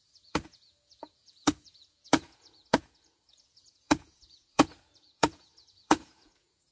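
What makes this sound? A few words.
chopping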